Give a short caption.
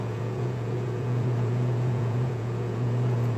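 MaxNC mini-mill spindle motor running with a steady hum while a small bit drills into a metal plate.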